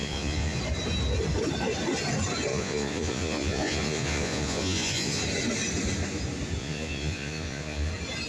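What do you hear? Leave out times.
Freight train of covered hoppers and boxcars rolling past close by: a steady rumble and clatter of steel wheels on the rails.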